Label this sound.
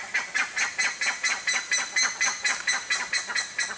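bird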